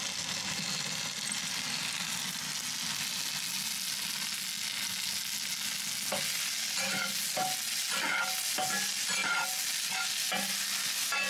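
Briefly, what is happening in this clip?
Onions frying in butter in a cast iron skillet, sizzling steadily.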